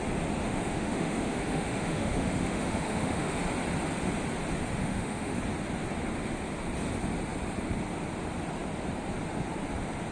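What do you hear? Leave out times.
Ocean surf breaking and washing up a sandy beach: a steady, even rushing noise.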